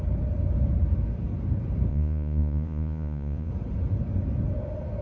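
A low, steady rumble with no sharp cracks.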